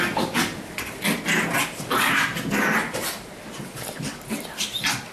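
A Maltese puppy making a string of short, uneven little sounds as it plays with and pushes a toy ball, busiest about two to three seconds in.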